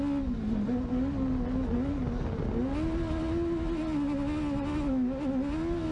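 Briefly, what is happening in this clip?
Two-wheel-drive Suzuki rally car's engine at full effort, its revs climbing and dropping again and again through gear changes and lifts.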